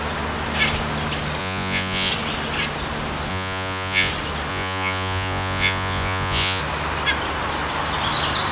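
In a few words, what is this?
bird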